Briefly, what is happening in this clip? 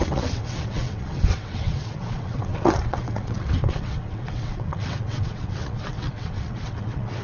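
A towel rubbing and wiping over the housing of a Honda EU1000i generator, drying it after a wash, in uneven scratchy strokes.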